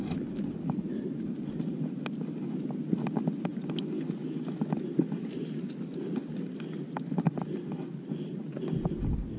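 Mountain bike riding over a rough dirt trail: a steady rumble of tyres and wind on the microphone, with many scattered clicks and rattles from the bike.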